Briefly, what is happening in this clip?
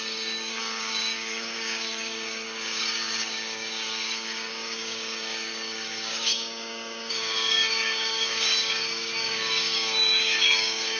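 Power woodworking tool running with a steady motor hum while cutting or abrading wood, its rasping hiss changing abruptly several times as the work shifts between shots.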